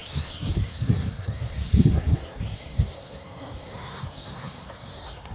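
LaTrax SST RC truck's brushless 4100kv motor whining, its pitch gliding up and dropping back as the throttle is worked, over low, irregular rumbling.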